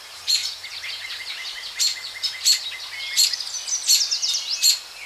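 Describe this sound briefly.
Rainforest birdsong: many birds chirping and trilling together.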